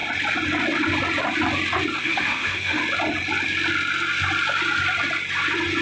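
Tractor engine running as the tractor drives along a road, with a steady rushing of wind on the microphone over it.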